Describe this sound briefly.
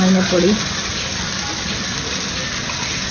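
Onion, tomato and chilli masala sizzling in a frying pan.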